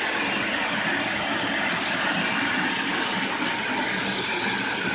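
Upright vacuum cleaner running as it is pushed across carpet: a loud, steady rushing motor noise with a faint high whine.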